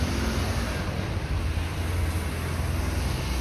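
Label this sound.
traffic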